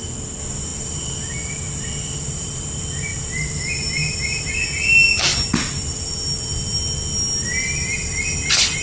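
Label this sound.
blowpipe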